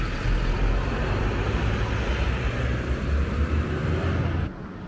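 Road traffic noise from a motor vehicle running nearby: a steady low rumble with a hiss of noise over it, dropping away abruptly near the end.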